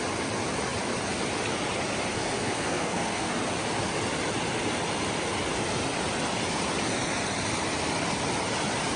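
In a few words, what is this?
stream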